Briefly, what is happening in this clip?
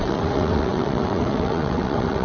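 Home HVAC air handler's blower running steadily, a constant rush of air with a low hum.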